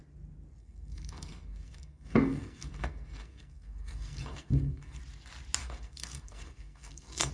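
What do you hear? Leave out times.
Utility knife cutting and scraping at the old handle grip of a pair of rusty pliers, and the grip being torn loose and pulled off the handle: irregular scraping strokes and sharp clicks.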